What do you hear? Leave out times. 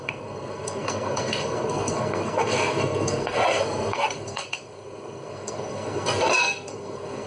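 Pots-and-pans clatter: utensils clinking and scraping against a stainless-steel saucepan as chopped tomatoes are added to garlic and oil and stirred.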